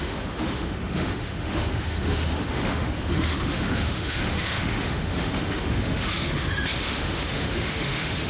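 Empty torpedo (bottle) cars and gondolas of a freight train rolling past close by: a steady rumble with the wheels clicking over the rail about twice a second, the clicks blurring into a more even noise in the second half.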